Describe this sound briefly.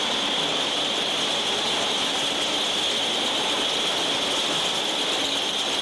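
Pilfer-proof cap making machinery running: a loud, steady mechanical noise with a high whine held throughout.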